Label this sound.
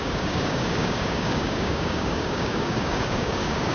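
ocean waves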